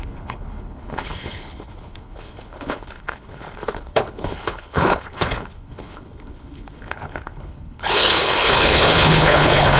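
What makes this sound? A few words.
reciprocating saw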